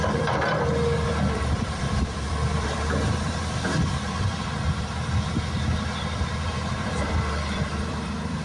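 Diesel engines running steadily: a hydraulic excavator working its boom and swinging its empty bucket, with a Mitsubishi Fuso dump truck idling as it is loaded with soil. A few light knocks around two and four seconds in.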